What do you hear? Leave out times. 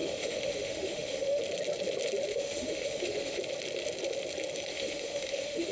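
Muffled underwater sound picked up through a camera's waterproof housing.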